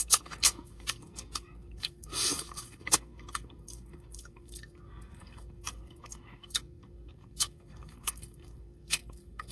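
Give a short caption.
Close-up chewing and wet mouth clicks of a man eating oxtail off the bone with his fingers.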